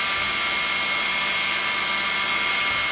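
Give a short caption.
Factory machinery running steadily: a constant whine with a steady high tone over a dense hum.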